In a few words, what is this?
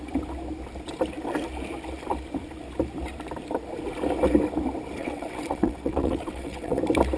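kayak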